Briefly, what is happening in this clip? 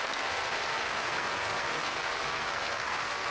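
Theatre audience applauding steadily after the orchestra's final chord.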